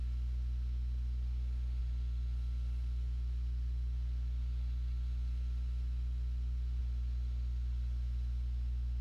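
Steady low electrical hum with a faint hiss, unchanging throughout.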